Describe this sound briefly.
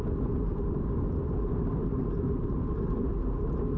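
Steady wind rush and road noise on a camera moving at racing speed with a bicycle race, with a constant hum running through it.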